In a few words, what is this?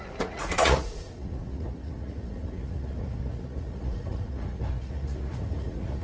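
train door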